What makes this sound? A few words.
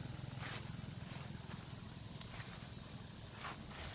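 insects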